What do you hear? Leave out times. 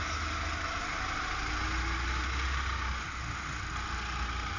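Go-kart engine heard onboard while lapping a track, its revs rising and falling through the corners over a steady low rumble.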